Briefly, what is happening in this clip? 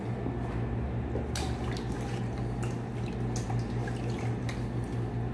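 Raw chicken pieces squeezed and turned by hand in a steel bowl of marinade, with wet squelches and drips of liquid.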